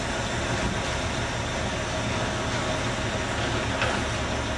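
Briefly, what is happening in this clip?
A steady engine-like machinery noise with a constant low hum, running evenly without change.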